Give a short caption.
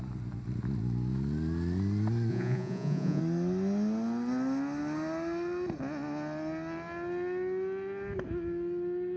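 Kawasaki ZX-6R's inline-four through an Akrapovic slip-on exhaust, first running at a steady speed.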